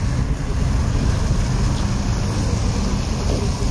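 Steady road traffic on a busy city avenue: a dense, constant rumble of passing cars.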